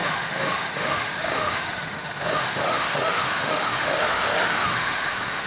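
Small engine of a motorized bicycle running steadily.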